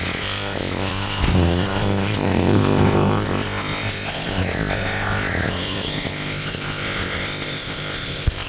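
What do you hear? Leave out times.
Portable bore welder's MIG arc crackling and hissing steadily as it lays weld inside a damaged pin bore, building it up for line boring, over a low electrical hum.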